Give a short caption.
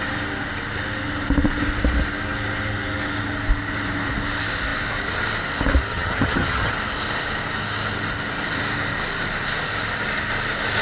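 Grady-White motorboat running underway: a steady rush of wind and water over a low engine drone, with several short, sharp thumps scattered through it.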